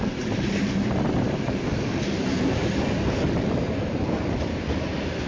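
ED4M electric commuter train pulling into the platform to stop, its cars running past with a steady loud rumble of wheels on rail.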